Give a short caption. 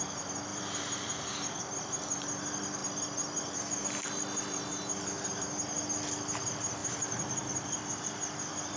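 Insects trilling in a steady, rapid, high-pitched pulse, with a few faint clicks and a faint low hum beneath.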